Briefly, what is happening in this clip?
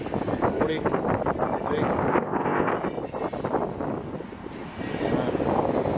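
A car driving, with road and wind noise from inside the moving vehicle that swells and dips in loudness.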